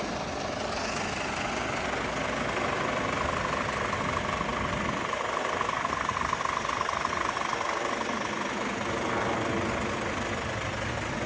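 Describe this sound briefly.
Scania P450 truck's six-cylinder diesel engine idling steadily.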